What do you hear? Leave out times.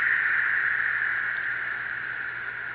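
Four uncovered MiniScribe 3425 hard drives spinning down together.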